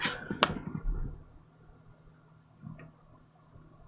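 Handling sounds of a crocheted wrap being picked up and moved: soft rustling and a few light knocks in the first second and a half, then one faint click about three seconds in.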